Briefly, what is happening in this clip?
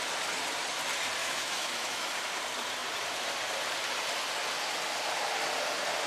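Several Lionel toy trains running at once on metal track: a steady mechanical whir and clatter of wheels and motors.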